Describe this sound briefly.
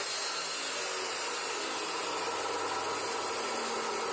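Abrasive chop saw's cut-off wheel grinding steadily through a steel pipe.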